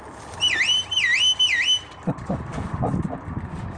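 Shepherd's whistled command to a working sheepdog: a shrill tone that swoops down and back up three times in quick succession, about half a second in. Lower, rougher noise follows.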